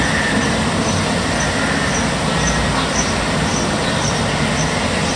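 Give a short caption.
Steady outdoor background rumble.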